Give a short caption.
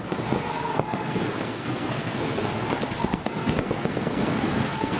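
Several paintball markers firing rapid, overlapping streams of shots at once: a dense, continuous crackle of pops.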